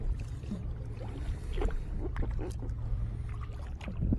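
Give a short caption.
Double-bladed kayak paddle strokes in calm water: the blades dip and pull with small splashes and drips, over a low steady rumble.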